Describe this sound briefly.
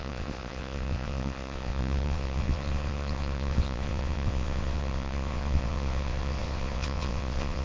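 Car on the road: a steady low engine and road rumble.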